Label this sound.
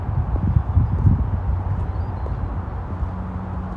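footsteps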